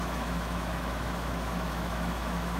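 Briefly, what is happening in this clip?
A steady low hum with a faint, even background noise, with nothing starting or stopping.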